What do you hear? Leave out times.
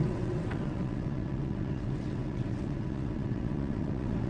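A small workboat's inboard engine running steadily at the dock.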